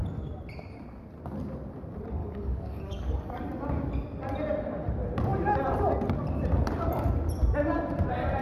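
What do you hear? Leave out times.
Floorball players shouting and calling to each other in a large echoing sports hall, over frequent sharp knocks of sticks on the plastic ball and footfalls on the wooden court.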